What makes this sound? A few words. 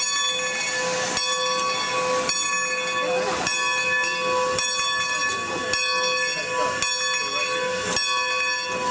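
steam locomotive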